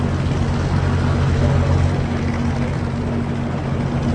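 Steady low drone of a helicopter's engine and rotor, a few constant low tones over a haze of noise.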